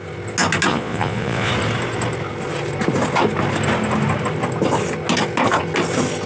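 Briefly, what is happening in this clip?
Wooden spatula stirring and scraping against a metal kadai, working a thickening, gel-like cornflour and sugar mixture for halwa.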